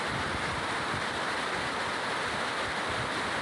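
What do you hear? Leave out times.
Swollen, muddy river rushing steadily over rocks and rapids.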